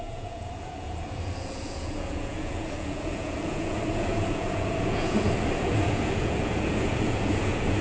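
Keihan 9000 series electric train heard from inside the passenger car, running through a tunnel: a steady low rumble of wheels on rail with a faint motor whine, getting louder from about three seconds in as the train picks up speed.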